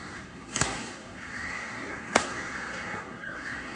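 Crows cawing harshly for a couple of seconds in the middle. Two sharp snaps about a second and a half apart are the loudest sounds.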